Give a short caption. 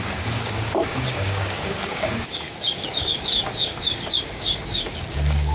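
Ducklings peeping.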